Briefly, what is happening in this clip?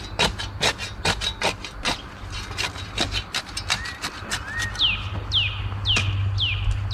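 Hand shovel digging and scraping dirt and gravel, giving irregular sharp scrapes and clinks as soil is moved.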